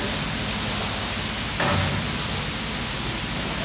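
Steady, even hiss of background and recording noise, with one short sound about one and a half seconds in.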